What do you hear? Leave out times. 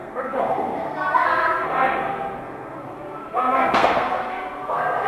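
Voices of children and spectators chattering, echoing in a large indoor hall, with about five sharp knocks of a cricket ball against bat and floor.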